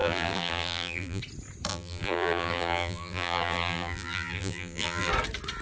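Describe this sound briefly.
A metal ladle knocking sharply against an aluminium cooking pot several times while stirring.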